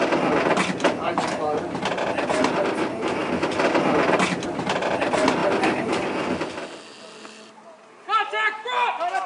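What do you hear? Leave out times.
Blank-firing WWII-style rifles and machine guns in a reenactment skirmish.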